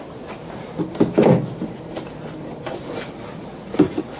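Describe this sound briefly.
A few separate knocks and clicks of clamps and the generator frame being handled on a wooden workbench.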